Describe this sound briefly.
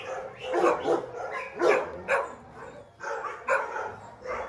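Several dogs barking, long stretches of rapid, repeated barks broken by a few short lulls.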